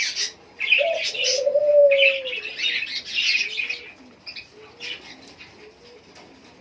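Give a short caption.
Fischer's lovebirds chattering in bursts of rapid, shrill calls, with short pauses between the bursts.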